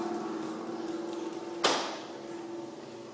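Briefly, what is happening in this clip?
A large gong ringing and slowly fading after a strike, its several steady tones held together.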